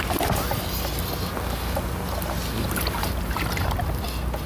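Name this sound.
fly line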